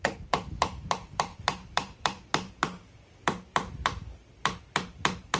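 Claw hammer nailing the bottom of a wooden birdhouse: quick, evenly spaced strikes, about three or four a second, with a short break about three seconds in.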